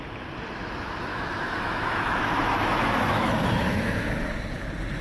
Sound effects > Vehicles
Car 2025-10-27 klo 20.12.59
Sound recording of a car passing by. Recording done next to Hervannan valtaväylä, Hervanta, Finland. Sound recorded with OnePlus 13 phone. Sound was recorded to be used as data for a binary sound classifier (classifying between a tram and a car).
Car, Field-recording, Finland